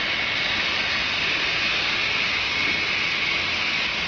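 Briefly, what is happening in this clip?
Model freight trains rolling along the layout's track: a steady rushing whir of many small wheels on rail, unchanging in level.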